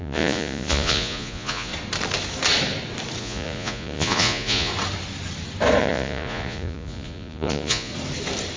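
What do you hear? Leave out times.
Roll-cake factory work sounds.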